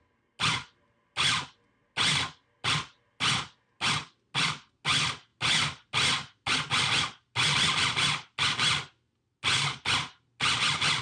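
Small electric food processor pulsed about twenty times, its motor and blade running in short bursts with silence between, the pulses coming faster and running longer toward the end as it chops and mixes the guacamole.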